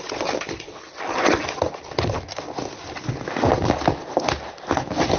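Corrugated cardboard packaging being pulled and torn open by hand: irregular crumpling and crackling, with a few sharper rips after the middle.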